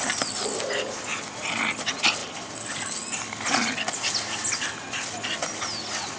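Yorkshire terrier tugging hard on a rope toy, making short, irregular dog sounds as she grips and pulls.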